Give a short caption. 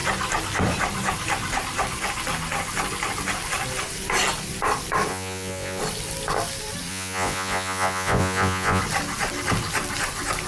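Chef's knife chopping tomato on a wooden cutting board.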